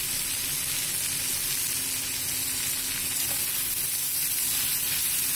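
Sliced bitter gourd and onions sizzling steadily in hot mustard oil in a pan.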